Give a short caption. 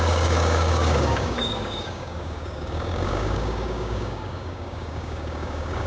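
Allis Chalmers HD21A crawler dozer's diesel engine running steadily under load while it pushes dirt.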